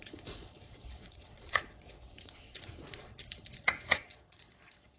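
A dog gnawing on a chew bone held in a person's hand: faint chewing with a few sharp clicks of teeth, one a little under two seconds in and a pair near four seconds.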